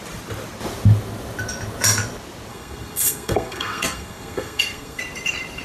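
A few separate knocks and clinks of a glass bottle and tableware being handled on a table, the sharpest about two seconds in, with a brief hiss a little after three seconds.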